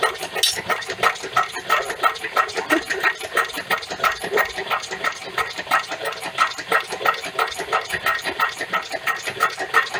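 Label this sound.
Stirling engine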